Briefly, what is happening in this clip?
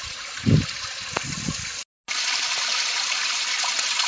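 Small woodland waterfall trickling and splashing over rock ledges at low late-season flow, a steady hiss of falling water.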